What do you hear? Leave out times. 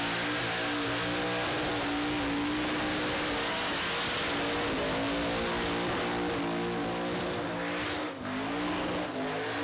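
Supercharged V8 burnout car held at high revs in a burnout, its pitch wavering as the throttle is worked, over the hiss of spinning tyres.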